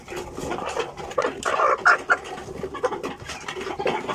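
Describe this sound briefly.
A flock of chickens clucking.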